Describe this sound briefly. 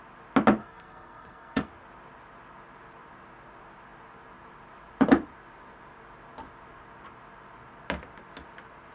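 Rotary leather hole punch pliers clicking as they punch holes in a leather belt strap: four sharp clicks, two of them doubled.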